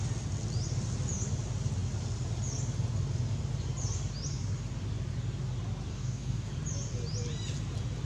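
A bird repeating a short, high chirp about once a second over a loud, steady low rumble.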